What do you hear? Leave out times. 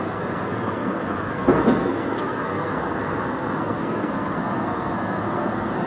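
Diesel engines of a backhoe loader and a farm tractor running steadily while the backhoe's bucket works in loose stone. A few sharp knocks cut through the engine sound.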